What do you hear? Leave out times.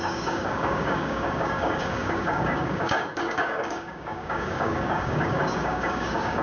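Mechanical power press and workshop machinery running with a steady loud clatter and hiss.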